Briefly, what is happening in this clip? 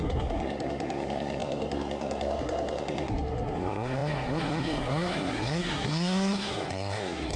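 Muffler-modded two-stroke Stihl top-handle chainsaw idling.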